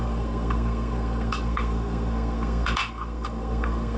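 Light metallic clicks and ticks as a small set screw is handled and started into the steel receiver of a Savage 720 shotgun: a handful of separate taps, the sharpest about three seconds in, over a steady low hum.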